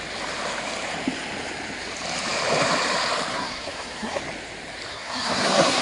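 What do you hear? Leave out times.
Small waves washing up onto a sandy beach.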